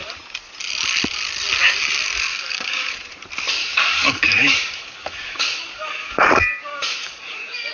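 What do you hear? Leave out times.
Metal safety carabiners clicking and scraping along a steel belay cable, with rope netting rustling as a climber works through a net obstacle on a rope course.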